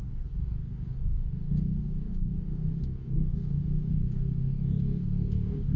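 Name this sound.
car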